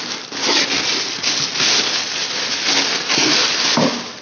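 Thin plastic bag crinkling and rustling as a portable speaker is pulled out of it and out of its cardboard box, with a couple of sharper crackles near the end.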